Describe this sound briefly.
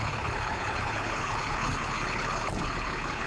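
International DT466 diesel engine running steadily while driving the hydraulic hoist that raises the 16-foot grain body.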